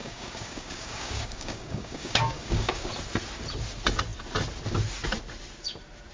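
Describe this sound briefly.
Upholstered seat cushions being moved and laid in place inside a van's cab.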